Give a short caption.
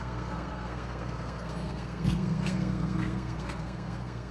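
Tractor engine running steadily under load, heard from inside the cab while it pulls a round baler.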